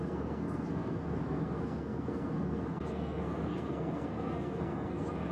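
Steady roar of jet engines and rushing air inside an airliner cabin in cruise, with a faint steady hum of engine tones on top.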